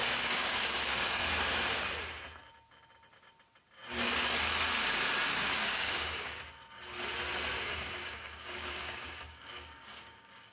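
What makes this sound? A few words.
quilting machine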